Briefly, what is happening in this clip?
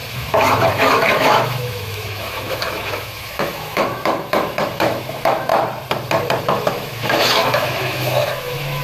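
A steel spoon stirring and mashing baingan bharta in a metal pot, scraping through the thick eggplant mash and knocking against the pot's sides and bottom in quick repeated clicks, with a light sizzle of the masala frying in its separated oil.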